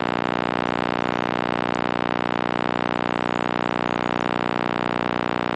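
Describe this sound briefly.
A troop of mantled howler monkeys howling in chorus.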